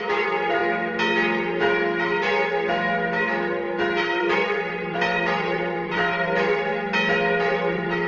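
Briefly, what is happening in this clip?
Several church bells pealing together, a steady, unbroken stream of strikes with their tones ringing over one another.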